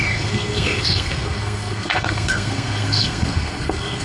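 Birds chirping with short calls that slide down in pitch, over a low steady hum. A little over two seconds in come two sharp clinks of a spoon against a stainless steel mixing bowl.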